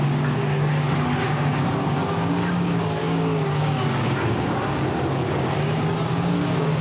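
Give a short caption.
Several dirt-track race car engines running together, their pitch rising and falling.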